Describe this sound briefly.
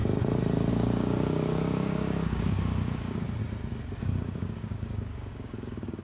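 KTM 450cc single-cylinder four-stroke dirt bike engine in a Porsche 911 Power Wheels kart, revving hard as the kart drives up and past.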